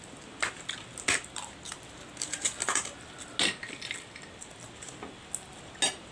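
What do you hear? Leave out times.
Spoon and fork clinking and scraping against a ceramic plate while eating, in irregular sharp taps.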